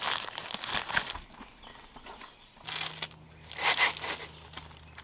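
Thin plastic packaging crinkling in the hands: a bread bag being rummaged for slices, then the plastic wrap being peeled off a cheese slice, in two bursts of crackly rustling.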